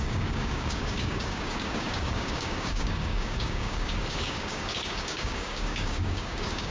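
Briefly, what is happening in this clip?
Steady rain falling, a continuous hiss with scattered drop ticks.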